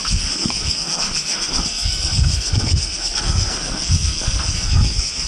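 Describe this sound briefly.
A steady high-pitched insect chorus from the scrub.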